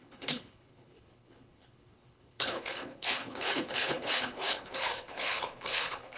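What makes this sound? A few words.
ratchet wrench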